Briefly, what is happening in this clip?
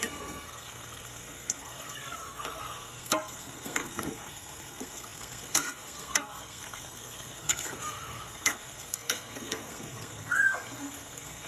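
Chicken pieces sizzling in hot oil in a metal pot as they are stirred, with irregular clinks and scrapes of the spoon against the pot.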